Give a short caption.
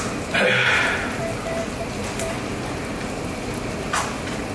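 Soup being ladled from a pot into a bowl.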